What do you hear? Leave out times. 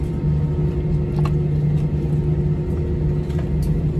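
Airbus A320-200 jet engines heard from inside the cabin during taxi, a steady droning hum.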